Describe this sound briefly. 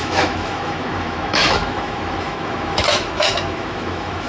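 Kitchen knife knocking on a plastic cutting board while slicing raw chicken.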